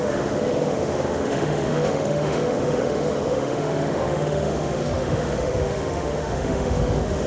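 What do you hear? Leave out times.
Steady drone of an engine or motor running at a constant speed.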